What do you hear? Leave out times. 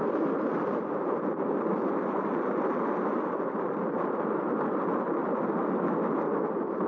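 Steady rushing roar of aircraft engines, with no clear pitch.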